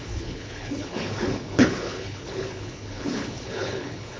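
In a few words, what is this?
footstep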